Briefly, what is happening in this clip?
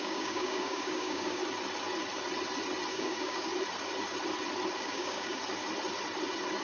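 A wood lathe runs steadily with a faint motor whine while a hand turning tool cuts a small spinning wooden spindle.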